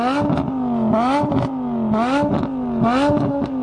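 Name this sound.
car engine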